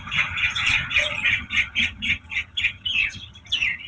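A bird calling in a rapid run of short repeated notes, about four to five a second, that slows near the end into a few falling slurs.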